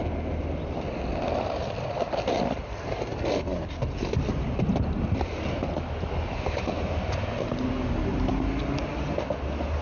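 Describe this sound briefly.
Skateboard wheels rolling over asphalt and concrete sidewalk: a steady rumble broken by scattered clicks and knocks.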